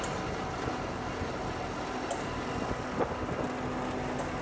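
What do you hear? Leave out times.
An engine running steadily.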